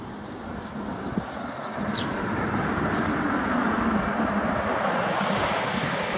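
A car driving past close by: tyre and engine noise swell over a few seconds to a peak as it passes, with a low engine hum that falls in pitch.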